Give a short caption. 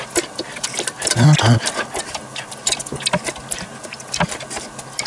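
Grilled meatballs picked by hand from a stainless steel wire grill basket and dropped into a stainless steel bowl: scattered light clicks and taps of meat and fingers against metal.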